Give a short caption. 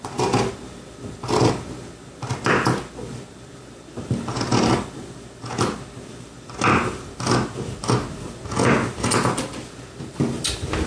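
Scissors cutting through the fabric of a pair of men's boxer briefs.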